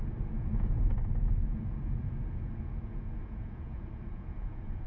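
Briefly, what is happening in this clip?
Inside a 2014 Volkswagen Passat 1.8T on the move: steady low road and tyre rumble with the turbocharged four-cylinder engine underneath.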